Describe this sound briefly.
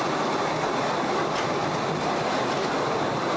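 Postojna Cave tourist train running on its rails through the cave, heard from aboard: a steady rolling rumble of the carriages on the track.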